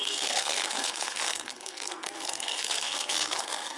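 Thin white wrapping being crinkled and pulled open by hands: a continuous run of small crackles and rustles as it is unfolded from around a cable.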